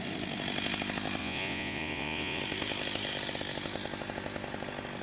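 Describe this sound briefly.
Two-stroke chainsaw engine idling steadily, with no revving.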